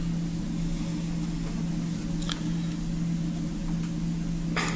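Steady low electrical hum of room tone, with a faint click about halfway and a short breathy rustle near the end.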